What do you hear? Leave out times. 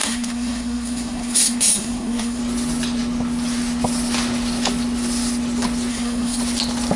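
Airbrush spraying paint in bursts of hiss: three short ones.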